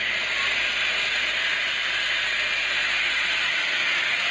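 Steady abrasive hiss of grinding on the bevelled end of a steel pipe, the hand finishing of a weld preparation down to bare metal.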